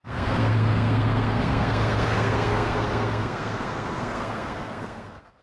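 Steady street traffic noise with a low engine hum. It comes in just after the start and slowly fades away near the end.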